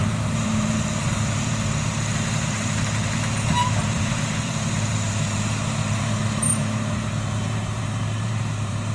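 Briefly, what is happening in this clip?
New Holland tractor's diesel engine running steadily under load as it pulls a Lely round baler through grass swaths, a continuous low drone.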